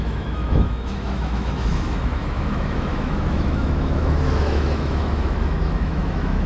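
Low, steady rumble of city street traffic, with a single thump about half a second in.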